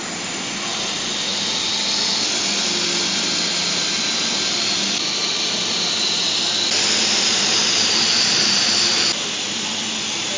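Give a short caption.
Gravity-feed spray gun hissing with compressed air as it sprays yellow colour onto chocolate decorations. It runs in two long stretches.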